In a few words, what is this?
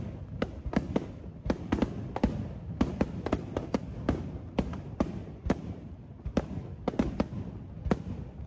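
fireworks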